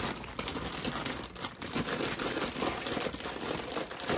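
Plastic snack-chip bags crinkling as they are handled: a busy rustle full of sharp little crackles.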